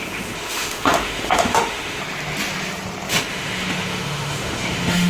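A steel spoon scraping and clinking against a steel kadai and plate as mashed boiled potatoes are spooned into simmering tomato gravy and stirred in, with a handful of sharp clinks. A low steady hum runs underneath and grows louder in the second half.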